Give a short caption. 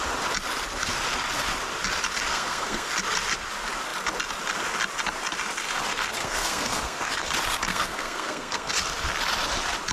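Steady hiss of cross-country skis gliding in groomed classic tracks, mixed with wind on the microphone.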